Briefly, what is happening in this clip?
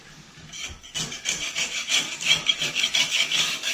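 Water-soaked drywall being scraped and picked away at its base with a metal hand tool.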